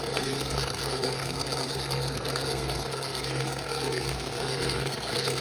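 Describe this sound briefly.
3D-printed GM LS3 model engine turned over by its small PWM-controlled electric motor, the plastic crank, pistons and valve train running with a steady mechanical whir.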